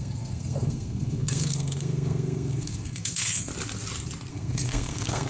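Paper and plastic packaging crinkling and crackling as it is handled, in several bursts, the loudest about three seconds in.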